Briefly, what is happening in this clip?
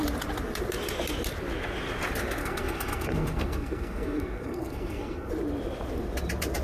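Domestic pigeons cooing around the loft.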